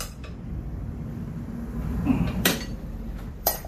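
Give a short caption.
Scattered metallic clicks and clinks of hand tools and parts on a scooter's rear brake and exhaust assembly, irregular.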